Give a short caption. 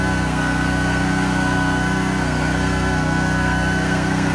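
Honda-engined gas pressure washer running steadily while its wand sprays the building's siding.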